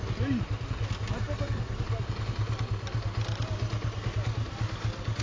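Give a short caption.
Motorcycle engine running steadily under way, heard from the rider's seat.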